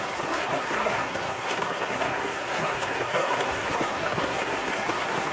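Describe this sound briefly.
Steady splashing and churning of water from a group of open-water swimmers' front-crawl strokes.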